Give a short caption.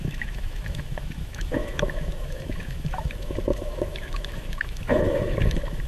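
Muffled water sloshing and rushing, recorded underwater just below the surface.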